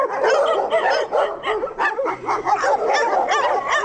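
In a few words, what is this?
dog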